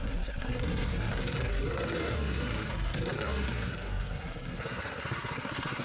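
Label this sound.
mud motor engine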